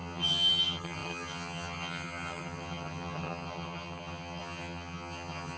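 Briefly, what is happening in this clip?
Cabin noise of a Scania K320UA articulated bus under way: the steady low running of its five-cylinder DC09 diesel and drivetrain, with road noise.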